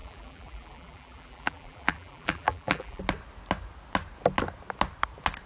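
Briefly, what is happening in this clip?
Knife blade chopping branch stubs off a straight wooden stick.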